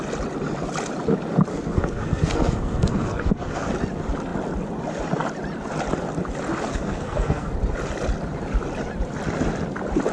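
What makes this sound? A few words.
wading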